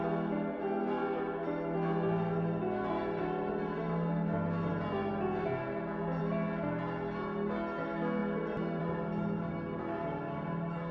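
Bells ringing in a steady repeating pattern over sustained tones, with a low tone that changes pitch every couple of seconds.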